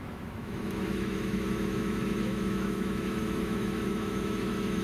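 Steady droning hum of a ship's machinery, several low tones held level, coming in about a second in over a background hiss.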